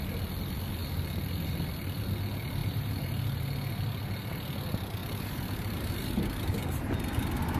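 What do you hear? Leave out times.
A BMX bike rolling along a brick-paved footpath and onto the road: steady tyre and riding noise with low rumble, picked up by a phone carried on the ride.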